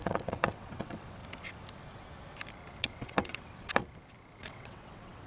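Steady faint outdoor background noise with a few scattered light clicks and ticks.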